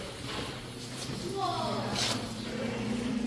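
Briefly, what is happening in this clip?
Indistinct voices of people talking, in short snatches, over a low steady hum.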